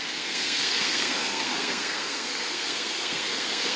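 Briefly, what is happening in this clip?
Four Allison T56 turboprop engines of a Lockheed P-3B Orion running at takeoff power during its takeoff roll, heard from a distance as a steady rushing noise that swells and eases several times.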